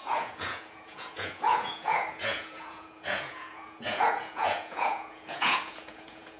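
Shelter dogs in kennel pens barking, about a dozen sharp barks at an irregular pace, over a faint steady hum.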